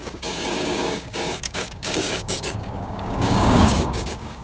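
Rust-proofing sprayer with a thin extension wand spraying Fluid Film into a frame-rail cavity in several short hissing bursts, with a duller rushing spray about three and a half seconds in.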